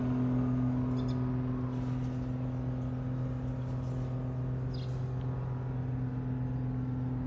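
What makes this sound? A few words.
engine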